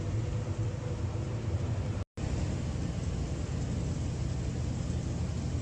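Steady engine and road noise of a lorry heard from inside its cab while driving on the highway, cutting out for an instant about two seconds in.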